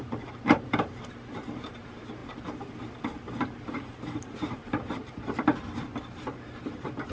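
Wooden table leg being screwed by hand into a metal mounting plate on a pine panel: wood and metal rubbing with irregular small clicks, two louder knocks about a second in.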